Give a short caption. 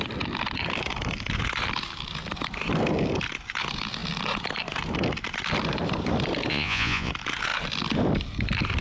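Long-distance ice skates on natural lake ice: the blades scrape and hiss across the ice in repeated strokes, with crackling scratches.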